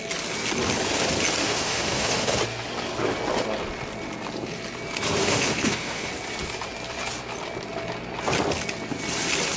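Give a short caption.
Shark upright vacuum cleaner running on carpet.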